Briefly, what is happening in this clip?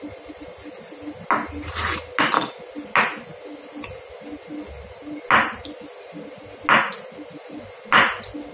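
Kitchen knife cutting down through a block of tofu and knocking on a wooden cutting board.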